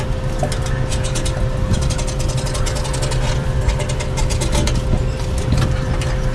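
Scissors cutting through folded fabric laid on a table: a faint, quick run of crisp snips.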